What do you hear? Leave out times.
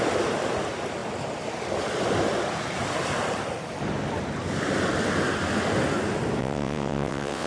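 Small waves breaking and washing up a pebbly sand shore.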